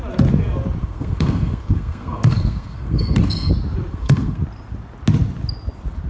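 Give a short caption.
Basketball bouncing on a hardwood gym floor during a game, a string of sharp irregular thuds, with short high squeaks of sneakers on the floor.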